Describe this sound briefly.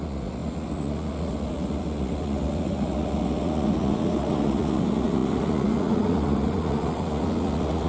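NIR Class 4000 diesel multiple unit idling at the platform.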